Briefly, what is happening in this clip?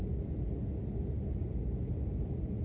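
Steady low rumble of an airliner's engines and airflow, heard inside the passenger cabin.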